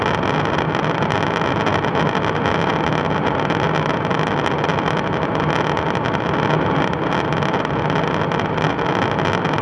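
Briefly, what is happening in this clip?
Steady in-flight noise inside a KC-135 Stratotanker's boom operator pod: rushing airstream and jet engine drone.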